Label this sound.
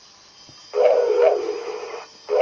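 voice box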